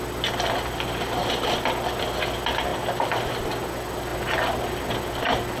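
Irregular light clicks and crinkles from hands arranging deco mesh and glittered branches, with one sharper click about five and a half seconds in.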